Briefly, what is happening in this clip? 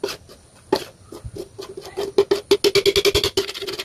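Wire whisk stirring dry flour and cocoa through a plastic mesh sieve.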